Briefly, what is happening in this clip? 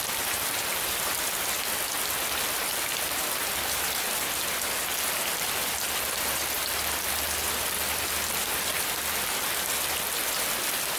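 Steady rain falling.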